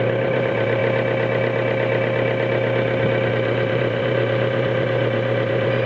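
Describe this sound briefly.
Common rail injector test bench running a test: its drive motor and high-pressure pump give a steady hum with several steady tones while the injector is fired under rail pressure.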